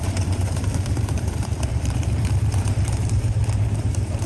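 Busy city street ambience: a steady low rumble of traffic with frequent light clicks over it.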